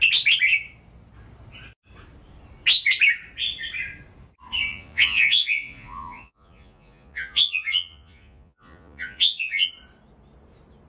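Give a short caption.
Red-whiskered bulbuls singing.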